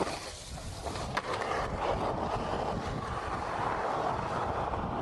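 Skateboard wheels rolling fast over rough concrete transitions, a steady gritty rolling noise, with a few sharp knocks of the board along the way.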